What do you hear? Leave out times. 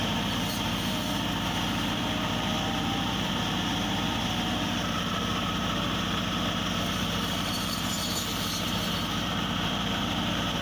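Massey Ferguson 385 tractor's diesel engine running steadily, driving a front-mounted hydraulic hedge cutter with rotary blades.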